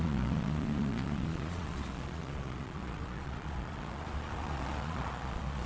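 Steady low rumble of a motor vehicle running close by, with a constant hum under a wash of noise.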